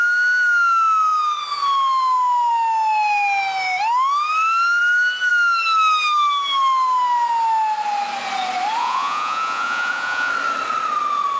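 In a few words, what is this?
siren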